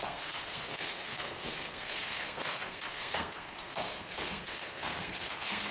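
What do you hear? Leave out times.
Whiteboard eraser being wiped across the board in a quick series of short, hissing strokes, clearing dry-erase marker writing.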